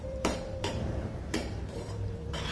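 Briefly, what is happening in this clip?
Steel spoon stirring and scraping cooked grated pumpkin and melted jaggery in a metal kadhai, clinking against the pan at irregular intervals. A few of the clinks leave a short ringing tone.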